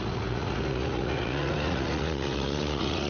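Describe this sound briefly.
Several small pit bike engines accelerating hard together from a rolling start. Their pitches climb and fall back as the riders shift, overlapping and crossing one another, heard close up from one bike's handlebars.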